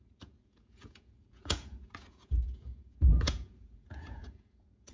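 Cardboard trading cards being flicked through by hand, one card slid off the stack after another: a series of separate sharp card snaps and slides, the loudest a little past three seconds in with a low thump under it.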